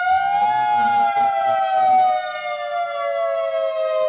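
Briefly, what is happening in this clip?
Several outdoor warning sirens, a Thunderbolt 1000B, a Federal Signal 2001-130, a Modulator 6048 and a Model 2T, sounding a tornado-warning wail together.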